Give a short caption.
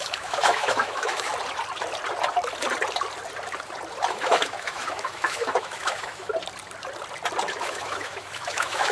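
Small waves lapping against the hull of a wooden rowing boat.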